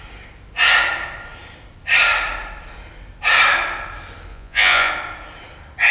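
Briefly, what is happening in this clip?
A man breathing hard through a set of alternating dumbbell curls.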